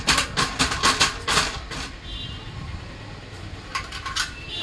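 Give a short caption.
Metallic clanks and rattles from a steel treadle sewing-machine stand being pressed on and handled, in several bursts of quick knocks with quieter gaps between.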